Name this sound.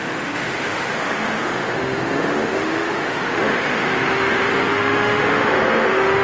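car exhaust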